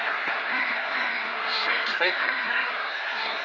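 Proton Satria S2000 rally car's 2-litre four-cylinder engine running hard, heard from inside the cabin over tyre and road noise, with several sharp knocks through the car.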